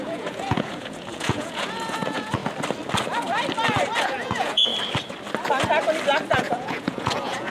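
Netball players calling out to each other on an outdoor court, with quick footsteps and shoe scuffs on the asphalt. A brief high-pitched chirp sounds about five seconds in.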